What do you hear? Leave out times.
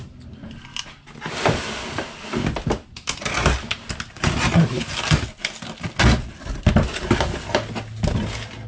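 A cardboard shipping box being opened and unpacked by hand: rustling and scraping of cardboard with irregular knocks and thumps as flaps are pulled and a smaller box is set down on the bench.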